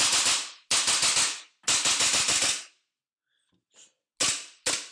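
Tokyo Marui Desert Warrior 4.3 gas blowback airsoft pistol firing with no BBs loaded: three quick strings of sharp cracks, each about a second long, then three single shots near the end as its gas runs out. The report is dry and plasticky rather than a metallic click.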